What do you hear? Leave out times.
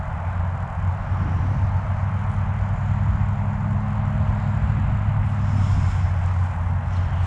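A steady low hum throughout.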